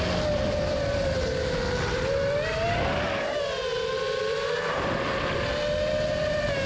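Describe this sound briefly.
FPV quadcopter's brushless motors and 5-inch props (HypeTrain 2207 2450KV on 4S) whining, the pitch wavering up and down with throttle over a low rush of air.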